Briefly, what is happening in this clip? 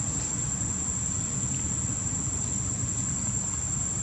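Insects droning steadily in one high-pitched tone over a low, steady rumble.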